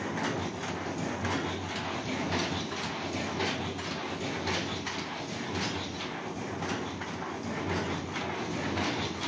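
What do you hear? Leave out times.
High-speed paper cup making machine running: a steady, dense mechanical clatter of many rapid clicks.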